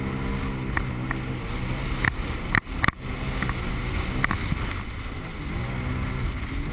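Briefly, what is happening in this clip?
Jet ski engine running under way, its pitch rising and falling again and again as the throttle is worked, over a steady rush of wind and water spray.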